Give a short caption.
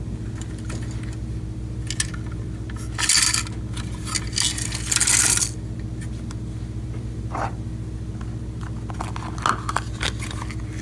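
Small plastic jars, lids and a trinket box clicking and tapping as they are handled, a few sharp taps spread apart.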